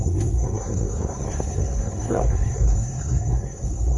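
Steady high-pitched insect chirring, with a faint sharp click about half a second in.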